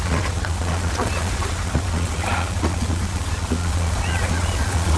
Kildonan Bay, Isle of Eigg - Two Anchors & No Wind
Recorded with a pair of DPA 4060s, an Aquarian Audio H2a hydrophone and a Sound Devices MixPre-3